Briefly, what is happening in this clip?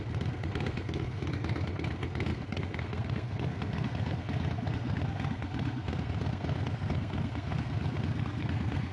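Harley-Davidson Sportster 48's 1200 cc air-cooled V-twin idling steadily through Vance & Hines Shortshot staggered exhaust pipes, a loud, even run of exhaust pulses.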